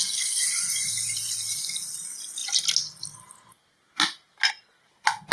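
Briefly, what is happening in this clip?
A run of light ticks.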